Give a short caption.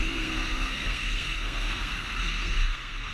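Motocross bike engine revving up and dropping again and again through the gears as the bike is ridden round a dirt track, heard close from a helmet camera over steady rushing noise.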